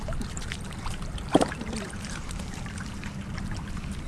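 Shallow muddy water splashing and sloshing as fish are grabbed by hand in the puddles, a quick run of short splashes with a stronger one about one and a half seconds in.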